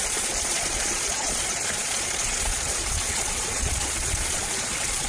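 Strong wind: a steady hiss with uneven low buffeting on the microphone.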